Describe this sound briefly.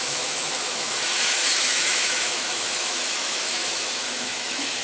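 Steam locomotive venting steam from its open cylinder cocks: a continuous loud hiss that surges and eases.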